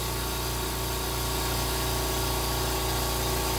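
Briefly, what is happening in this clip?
UDT 2 hp low-noise air compressor running with its twin-head pump filling the tank: a steady, even hum, quiet enough to talk over.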